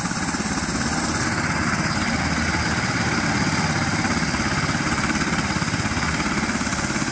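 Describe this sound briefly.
UH-60 Black Hawk helicopter running on the ground before takeoff, its twin turboshaft engines and four-blade main rotor turning: a steady, rapid rotor chop over a loud engine rush.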